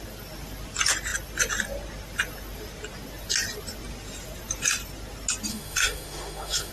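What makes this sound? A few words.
light bulb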